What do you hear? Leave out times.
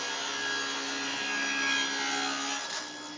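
Table saw ripping two thin oak strips.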